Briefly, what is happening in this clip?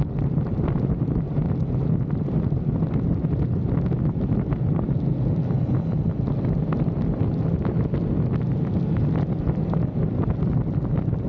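Motorcycle engine running steadily while riding, with heavy wind noise buffeting the microphone.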